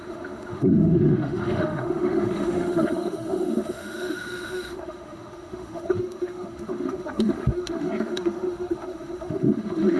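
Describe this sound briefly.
Scuba diver breathing through a regulator underwater.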